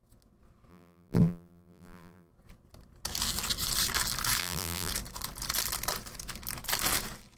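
A Magic: The Gathering booster pack's foil wrapper being torn open and crinkled by hand, starting about three seconds in and lasting some four seconds. A single sharp tap comes about a second in.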